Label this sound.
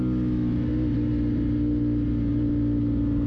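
motorcycle engine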